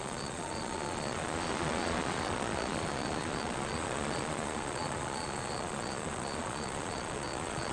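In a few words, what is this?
cricket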